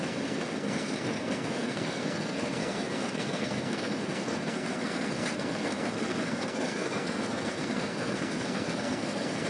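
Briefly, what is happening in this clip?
Rail vehicle rolling steadily along the track: a continuous wheel-on-rail rumble with faint clicks from the rails.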